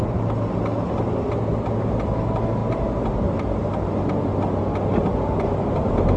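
Steady light ticking, about three clicks a second, over the low rumble of a car cabin while driving.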